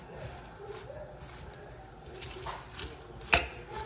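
Fork tossing chopped lettuce and vegetables in a glass bowl: soft rustling of the leaves, with one sharp click of the fork against the glass about three and a half seconds in.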